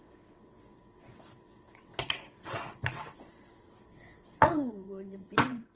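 A few light clicks and taps on the tabletop, then a child's wordless voice sound, falling in pitch and held, twice near the end; the voice is the loudest thing.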